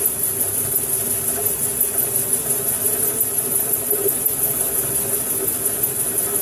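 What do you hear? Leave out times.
Grizzly G0555XH 14-inch resaw bandsaw running with a Laguna Resaw King carbide blade, resawing a 10-1/2-inch-tall ash block.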